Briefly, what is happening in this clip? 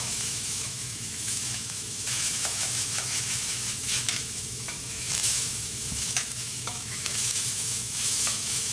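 Food frying on a teppanyaki steel griddle.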